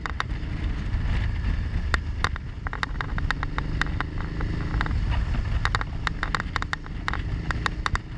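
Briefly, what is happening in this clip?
Motorcycle riding at road speed: the engine note rises and falls with the throttle under heavy wind rumble on the microphone, with frequent small clicks and rattles.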